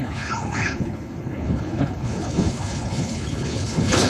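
Passengers' voices, children's among them, heard mostly in the first second, over the steady low rumble of a passenger train pulling slowly away.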